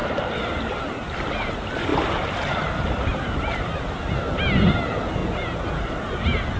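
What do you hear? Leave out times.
A large flock of gulls calling, many short overlapping cries.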